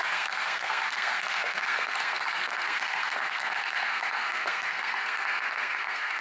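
Audience applauding: many people clapping steadily, thinning a little near the end.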